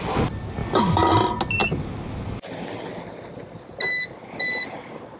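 Portable induction cooktop's touch-control panel beeping as its buttons are pressed: two short beeps of the same pitch about half a second apart. Before them there is a brief metallic clatter with a couple of clinks.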